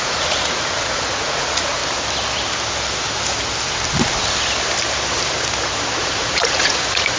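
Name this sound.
stream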